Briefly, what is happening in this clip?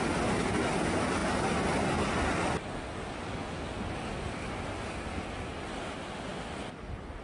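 Sea surf washing and breaking over rocks, a steady rushing noise mixed with wind on the microphone.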